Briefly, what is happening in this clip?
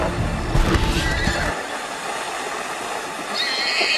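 Two horses fighting, whinnying and squealing several times in wavering calls.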